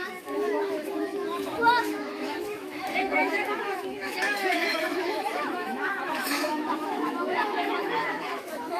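A crowd of women and children chattering, many voices overlapping at once.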